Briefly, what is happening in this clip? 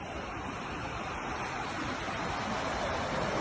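Fast-flowing muddy floodwater rushing in a torrent, a steady rush of water that grows louder.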